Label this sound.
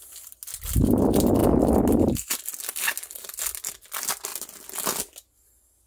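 foil wrapper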